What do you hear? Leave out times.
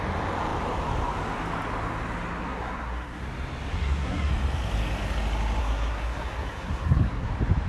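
Outdoor ambience.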